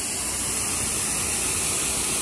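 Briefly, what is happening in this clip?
Spray gun hissing steadily as it jets moss-treatment solution onto terracotta roof tiles.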